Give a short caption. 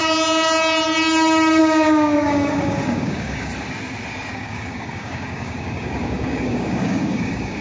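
Avantika Express passing at about 100 km/h. The locomotive horn gives a short blast.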